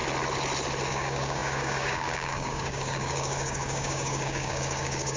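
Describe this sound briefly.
Small Robinson helicopter running close by as it hovers low and settles onto a cleared landing spot, a loud steady rotor and engine noise.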